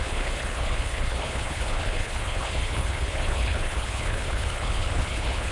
hässliche verkommene platten-beton-stahl brunnenanlage als vermeintliche architektonische zierde des überdimensionierten platzes, plätschern im wind
soundmap nrw:
projekt :resonanzen - social ambiences/ listen to the people - in & outdoor nearfield recordings